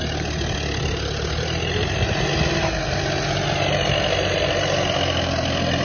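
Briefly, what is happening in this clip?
VST Zetor 5011 tractor's three-cylinder diesel engine running steadily under load while pulling a tine cultivator through dry field soil, its pitch rising and falling slightly.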